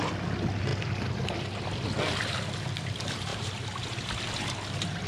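Boat engine idling steadily, a low even hum, under wind on the microphone and the wash of the sea, with a few faint ticks.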